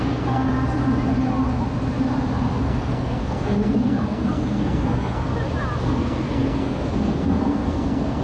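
Busy high-speed-rail platform ambience: a steady low hum under the scattered voices of passengers walking past a parked train.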